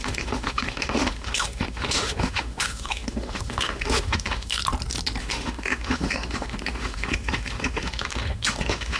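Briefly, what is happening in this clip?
Close-miked eating of sauce-covered barbecue rib meat: wet chewing and biting with frequent small crunches and clicks.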